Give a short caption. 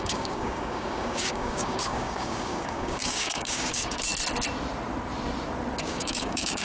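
Handling noise from the accordions and camera being moved about: irregular scrapes, rubs and knocks.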